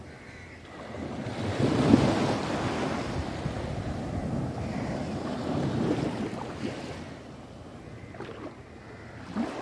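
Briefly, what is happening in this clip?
Small waves breaking and washing up a sandy beach in the shallows.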